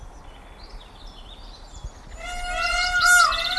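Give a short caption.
Indian peafowl (peacock) calling.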